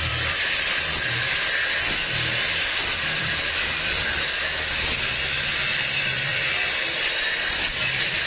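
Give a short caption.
Angle grinder with a round disc grinding a textured render wall, running steadily with a harsh abrasive noise.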